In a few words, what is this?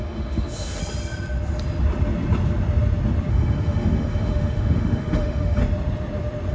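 train wheels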